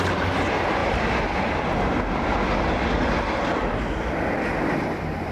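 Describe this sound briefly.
Convoy of heritage diesel locomotives led by Class 52 'Western' D1015, with its twin Maybach diesel engines, passing close at speed.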